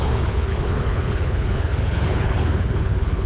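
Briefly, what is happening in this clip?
Road traffic noise: a steady low rumble of vehicles and tyres on a busy road.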